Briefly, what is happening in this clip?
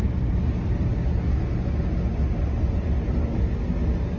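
Claas combine harvester running under load while cutting barley, heard from inside the cab as a steady low drone.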